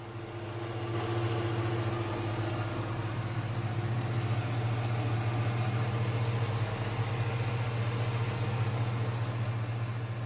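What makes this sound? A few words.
car engine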